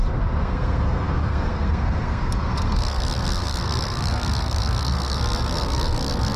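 A fly reel's ratchet clicking rapidly and evenly, starting about two and a half seconds in, while a hooked trout is played on the line, over a steady low rumble.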